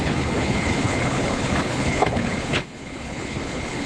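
Steady rush of airliner cabin air-conditioning and ventilation, with a faint steady whine, in a Boeing 777-300ER cabin during boarding. It drops sharply to a lower level just before three seconds in, after a brief click.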